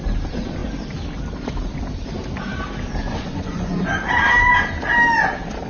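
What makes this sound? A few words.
chicken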